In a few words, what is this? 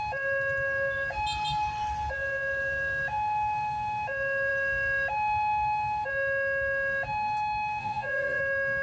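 level crossing siren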